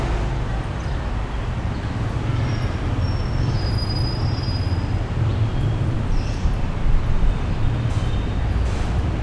Soundscapes > Urban
250801 115730 PH Loud siren in Calapan
Loud warning siren in Calapan city at 12PM. Everyday at 7AM, 12PM and 5PM, people living in Calapan city (Oriental Mindoro, Philippines) can hear the loud siren audible at #0:42. As I recorded it as 12PM, one can also hear some people passing by while chatting, and traffic in the town. Recorded in August 2025 with a Zoom H6essential (built-in XY microphones). Fade in/out applied in Audacity.
alarm, alert, ambience, atmosphere, bomb, Calapan-city, city, civil, danger, defence, disaster, field-recording, fire, hurricane, loud, military, noisy, people, Philippines, siren, soundscape, tornado, town, traffic, typhoon, urban, vehicles, voices